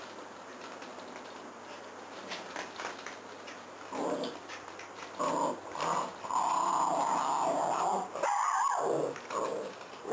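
Small dog growling at play, in short bursts that become a sustained growl about halfway through, then two higher sliding cries near the end.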